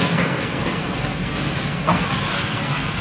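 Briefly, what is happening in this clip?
Steady rumbling background noise.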